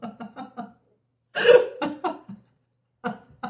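A woman laughing in short, quick bursts, with a louder burst about one and a half seconds in and two more short ones near the end.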